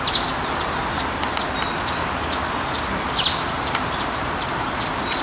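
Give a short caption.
Several forest songbirds chirping and twittering in short, quick phrases, over a steady high-pitched insect drone.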